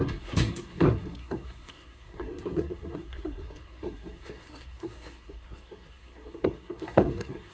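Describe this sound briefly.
Dishes being hand-washed in a sink full of soapy suds: wet rubbing and swishing as a sponge scrubber and rubber-gloved hands work a bowl under the foam, with several sharp knocks of dishes and utensils against each other and the sink.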